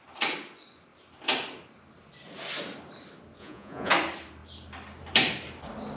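About five short scuffs and knocks, roughly a second apart, from a person climbing out of an open Willys Jeep and stepping on a concrete shop floor. A faint low hum comes in about halfway through.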